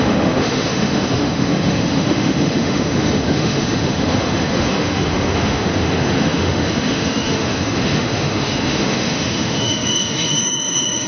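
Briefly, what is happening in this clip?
Autorack freight cars rolling steadily past close by, with a continuous rumble of wheels on rail.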